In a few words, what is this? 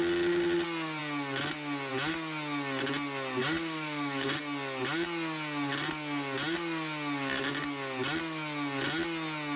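motorcycle exhaust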